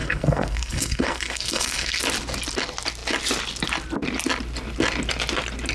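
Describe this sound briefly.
Close-miked crunching and chewing of crispy fried chicken by two eaters, a steady run of crackling bites and chews.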